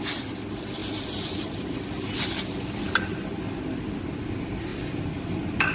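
Steady low background hum in a small room, with a few faint brief rustles and one light click.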